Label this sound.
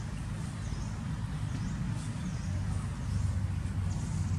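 engine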